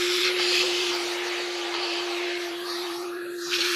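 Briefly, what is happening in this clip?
Shop vacuum switching on.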